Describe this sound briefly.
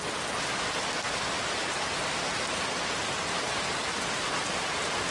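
Steady, even rain.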